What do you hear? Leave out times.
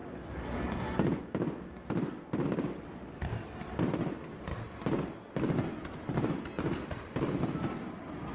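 Fireworks display.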